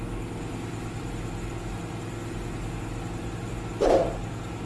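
A steady low mechanical hum, like an engine running, with several steady tones in it, and one short thump about four seconds in.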